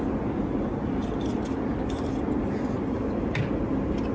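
Small plastic toy pieces being handled, with faint light clicks and one sharper plastic knock about three and a half seconds in, over a steady low room hum.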